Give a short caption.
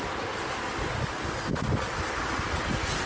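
Bee smoker in use over an open hive.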